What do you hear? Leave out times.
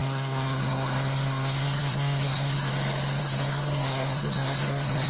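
International Harvester 1066 farm tractor's turbocharged six-cylinder diesel running flat out under heavy load while pulling a sled.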